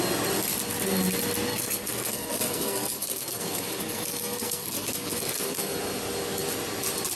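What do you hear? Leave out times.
Upright bagless vacuum cleaner running over carpet, its motor humming steadily.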